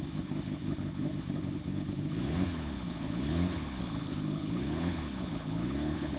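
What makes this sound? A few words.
car engine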